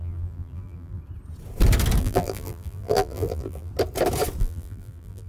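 A crow's wings flapping and rustling against a grass nest in three loud bursts, starting about one and a half seconds in, as the crow raids a robin nest.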